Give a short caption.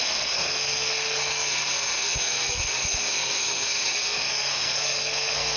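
Angle grinder running steadily with a high whine as it grinds a wheel's mudguard piece.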